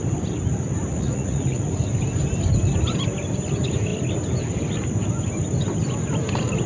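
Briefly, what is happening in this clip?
Insects trilling in one steady, high-pitched drone, with faint scattered chirps and a low rumble underneath.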